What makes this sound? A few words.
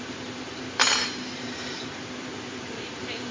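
furnace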